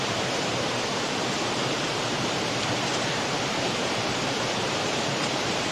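Steady rushing noise, even and unchanging, with no distinct scrapes or knocks standing out.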